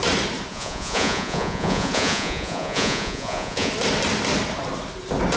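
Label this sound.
boxing punches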